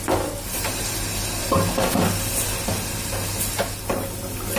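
A handful of light knocks and clatters from a wooden spatula against a frying pan and a stainless steel lid being set on the pan, the loudest about two seconds in, over a faint low hum.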